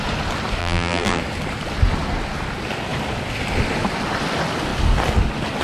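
Small waves lapping and washing over a rocky, pebbly shoreline, with wind rumbling on the microphone. A few footsteps crunch on the gravel.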